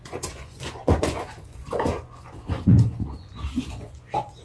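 Pet dogs panting, tired out from playing fetch, with one short louder sound about three seconds in.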